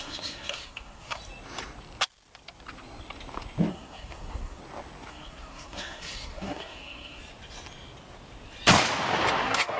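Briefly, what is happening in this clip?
A Marlin Super Goose 10-gauge bolt-action shotgun being loaded, with small clicks and handling noise.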